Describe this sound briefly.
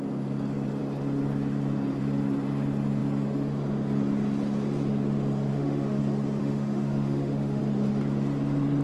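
Outboard motor of a small aluminium fishing boat running steadily, a constant low hum with no change in speed.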